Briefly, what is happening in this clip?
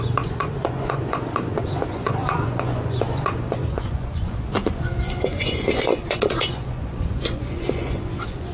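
Cleaver chopping garlic on a wooden chopping board.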